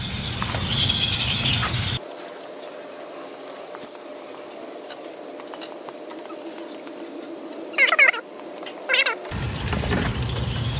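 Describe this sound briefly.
Liquid coil cleaner hissing from a sprayer nozzle in bursts.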